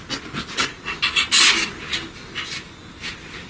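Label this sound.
cordless drill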